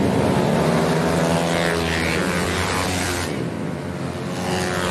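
Small racing scooter engines at high revs passing close by one after another, the pitch dropping as each goes past.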